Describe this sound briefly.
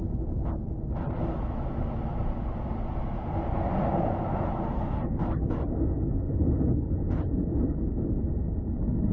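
Electric train running, heard from inside a passenger carriage: a steady rumble of wheels on rails.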